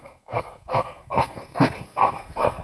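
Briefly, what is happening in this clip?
American pit bull terrier biting and tearing at a tree branch: a rapid, irregular run of crunches and snaps of wood mixed with the dog's own noises.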